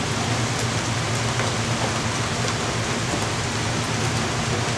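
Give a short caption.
Steady rain from a thunderstorm, with single drop taps standing out here and there.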